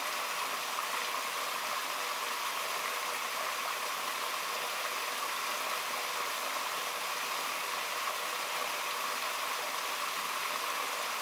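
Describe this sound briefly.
Steady rushing of a mountain stream, an even wash of water noise with no breaks.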